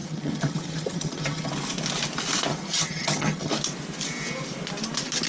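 A paper note being handled, rustling and crinkling, with scattered light taps and crackles that cluster near the end.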